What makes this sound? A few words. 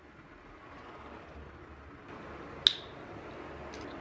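plastic tube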